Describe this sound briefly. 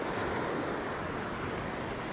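Sea surf washing and breaking over shore rocks, swelling and easing with each wave, with wind buffeting the microphone.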